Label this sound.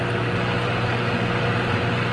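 aquarium equipment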